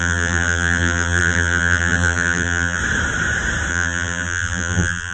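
N700-series Shinkansen passing at high speed, about 165 km/h: a steady rushing rumble with a high hiss over it. The sound fades as the last car goes by, with a brief knock shortly before the end.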